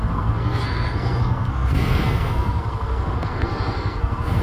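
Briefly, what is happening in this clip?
Motorcycle engine running at low speed in city traffic, heard from the rider's seat, with a steady low rumble.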